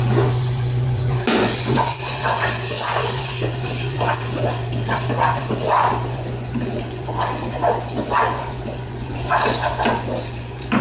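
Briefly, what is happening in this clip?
A silicone spatula stirring and scraping raw rice grains as they fry in oil in metal cooking pots, with a steady rattle of grains. Short knocks of the spatula against the pots come in a few quick clusters.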